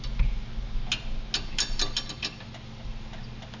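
Hand tool clicking on metal parts of a car's rear suspension during work on the anti-roll bar linkage: a string of irregular sharp clicks over a low steady hum.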